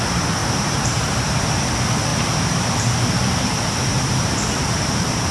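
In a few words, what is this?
insect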